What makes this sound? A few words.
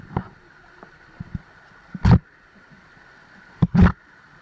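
thumps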